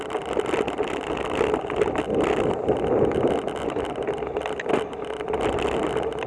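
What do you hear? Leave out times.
Bicycle being ridden on a paved street: steady road and wind noise with many small rattles and clicks from the bike.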